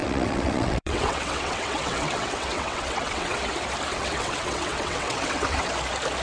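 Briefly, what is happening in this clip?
Creek water running over rocks, a steady rushing with small splashes.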